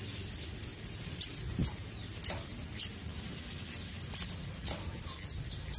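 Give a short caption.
Caged male sunbird singing.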